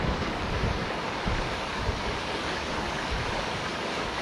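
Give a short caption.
Steady rush of the Pedernales River spilling through a narrow rock chute into a pool, with gusts of wind buffeting the microphone now and then.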